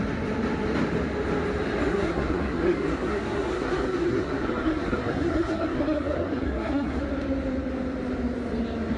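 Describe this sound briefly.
Moscow Metro train running through a tunnel, heard from inside the car: a steady loud rumble of wheels on rails.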